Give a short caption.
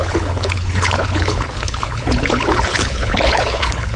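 Paddle strokes in floodwater from a small paddled boat.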